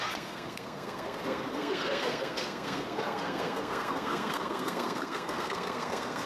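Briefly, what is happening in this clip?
A metal coconut scraper scraping soft flesh from inside a young coconut shell.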